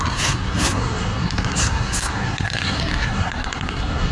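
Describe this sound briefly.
Aerosol spray-paint can hissing in many short bursts as paint is sprayed onto a wall.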